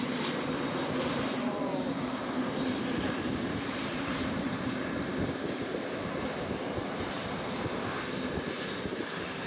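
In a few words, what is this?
turboprop aircraft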